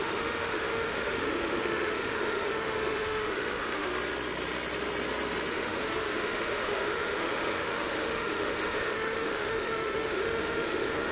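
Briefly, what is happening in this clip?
Small diesel engine of a walking-type paddy tractor running steadily as it works through deep mud, its pitch wavering only slightly.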